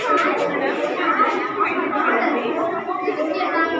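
Schoolchildren chattering, many voices talking over one another with no single clear speaker.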